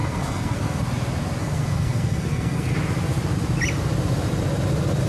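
Steady low rumble of outdoor background noise, with a few short high chirps around the middle and one brief rising squeak about three and a half seconds in.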